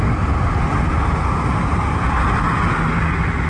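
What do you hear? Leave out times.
Steady road and engine noise inside a car travelling at highway speed, strongest in the low rumble.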